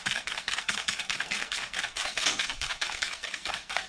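Wire whisk beating a mayonnaise and vinegar dressing in a plastic bowl: a fast, steady run of clicks, several a second, as the tines strike the bowl.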